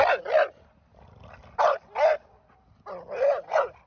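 A pit bull-type dog barking in play, in three quick runs of two or three barks with short pauses between.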